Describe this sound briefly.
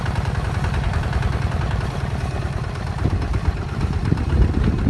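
Two-wheel walking tractor's single-cylinder diesel engine running steadily under load as it pulls a disc plough through dry soil, with irregular low thumps.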